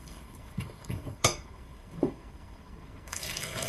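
Water poured from a glass measuring jug onto flour in a glass mixing bowl: a soft pour lasting about a second near the end. Before it come a few light taps, one of them sharp.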